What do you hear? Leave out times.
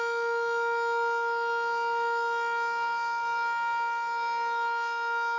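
8-port GCS Model 5 outdoor warning siren sounding a steady tone during a test. Its pitch holds constant while its loudness swells and dips slightly.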